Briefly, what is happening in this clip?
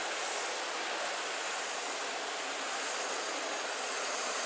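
Passenger train hauled by an EU07 electric locomotive passing through a station at speed.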